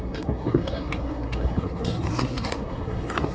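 A person chewing a bite of fresh, crisp apple: faint, irregular crunches.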